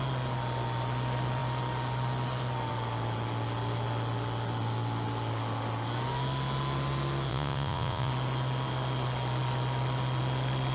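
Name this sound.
model airplane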